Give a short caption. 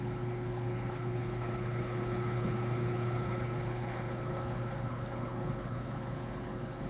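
Hollymatic 4000 mixer grinder running at low speed in mix-grind mode: the electric motors and gearbox turn the auger with a steady hum, the motor gearbox running nice and quiet.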